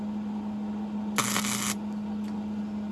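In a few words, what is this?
welder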